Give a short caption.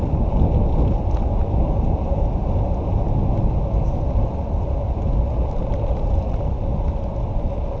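Steady low rumble of wind buffeting the microphone of a camera on a bicycle being ridden along a road, with road noise underneath.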